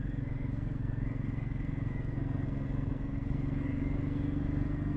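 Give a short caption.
Royal Enfield Classic 500's single-cylinder engine running steadily while riding, with wind noise over the microphone.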